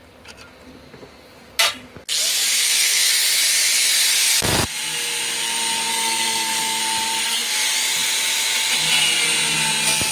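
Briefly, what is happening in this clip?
Small clicks, knocks and a few short hissing bursts as a rusted fan motor is handled and sprayed from an aerosol can.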